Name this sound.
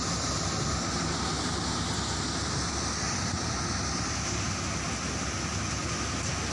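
thresher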